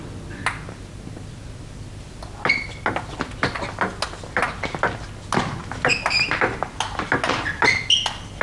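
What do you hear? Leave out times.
Table tennis rally: a celluloid ball clicking back and forth off the bats and the table in quick, irregular succession, some hits with a short ringing ping.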